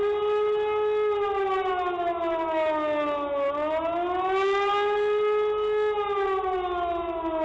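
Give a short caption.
E57 electromechanical civil-defence siren sounding the German 'Warnung' public-warning signal in a test.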